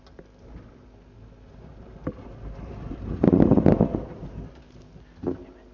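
Microphone handling noise: a few knocks and a loud muffled rumble on the microphone lasting about a second in the middle, as the microphone is taken over by the next speaker.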